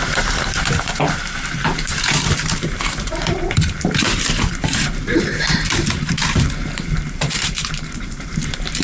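Irregular clicks and knocks of kitchen work, utensils and pots being handled, with a quick louder clatter near the end.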